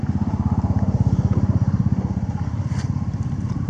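A small engine running steadily with a fast, even throb, and a single sharp click about three seconds in.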